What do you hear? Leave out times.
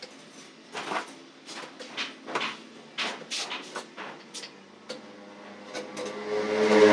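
Scattered sharp clinks and knocks of hard objects, tiles and tools being handled and set.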